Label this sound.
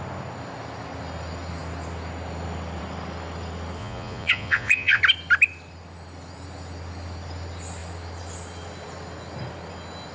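bulbul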